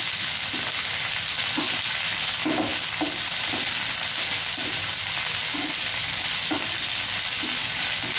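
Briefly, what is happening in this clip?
Ivy gourd and sliced onion sizzling in hot mustard oil in a ceramic-coated frying pan while a spatula stirs and tosses them. A steady hiss of frying.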